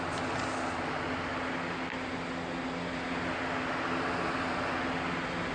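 Steady background hum and hiss, with one brief sharp sound about one and a half seconds in.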